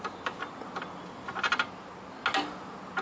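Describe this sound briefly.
Handling noise: irregular sharp clicks and ticks.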